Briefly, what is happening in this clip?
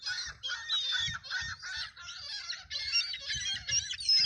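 A flock of gulls calling over one another.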